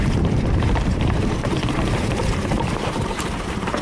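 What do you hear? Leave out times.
Cube Stereo 150 mountain bike being ridden on a trail: wind rumbling on the microphone, with tyres rolling over dirt and stones and the bike rattling in many small clicks.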